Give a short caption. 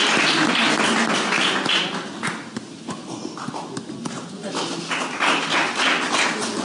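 Many camera shutters clicking in rapid, overlapping bursts.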